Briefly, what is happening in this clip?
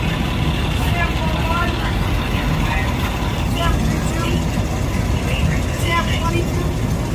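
A large vehicle's engine idling with a steady low rumble.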